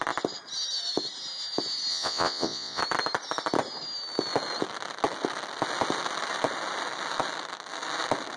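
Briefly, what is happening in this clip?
Fireworks going off: rapid bangs and dense crackling.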